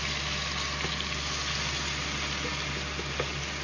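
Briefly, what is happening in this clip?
Garlic paste and whole spices sizzling as they fry in hot oil in a metal pot, stirred with a wooden spatula that scrapes and taps the pot now and then.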